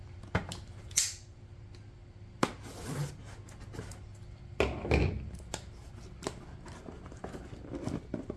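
A small cardboard box being handled and turned over: scattered light knocks, scrapes and rustles of cardboard, a few every couple of seconds.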